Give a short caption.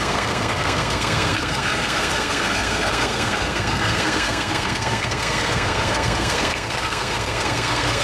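Rail-mounted track-cleaning machine working along the track: its engine and cleaning gear make a loud, steady mechanical din as it throws up ballast dust.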